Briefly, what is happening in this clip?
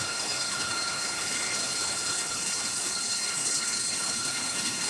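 Harrier II's Pegasus turbofan running on the ground: a loud, steady jet whine made of several high tones over a rushing hiss.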